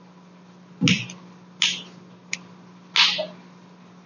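Finger snaps: four sharp, short snapping clicks at an uneven pace, less than a second apart. The first has a duller thump under it, and the last is the loudest.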